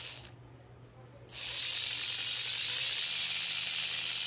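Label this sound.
gearbox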